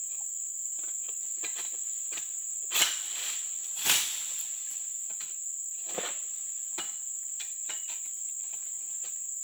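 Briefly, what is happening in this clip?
Steady high-pitched drone of insects, with five sharp knocks or thuds scattered through it.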